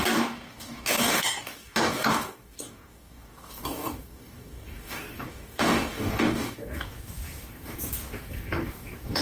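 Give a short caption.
Tableware clinking during a meal: chopsticks and a fork tapping on ceramic plates and mugs set down on a metal serving tray, about half a dozen separate sharp clinks and clatters with quieter gaps between.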